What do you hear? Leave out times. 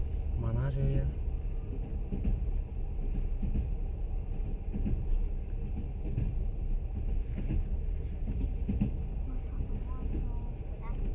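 Steady low rumble inside a standing passenger train carriage.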